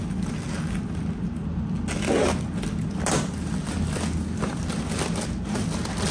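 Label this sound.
plastic bag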